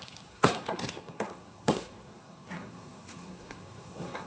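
Hand tools being handled on a workbench: a few scattered sharp clicks and knocks, the loudest right at the start, with no drill running.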